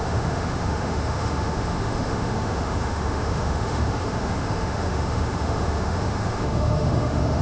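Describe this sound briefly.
A-10 Thunderbolt II's twin turbofan engines heard from the ground, a jet noise with a faint high whine.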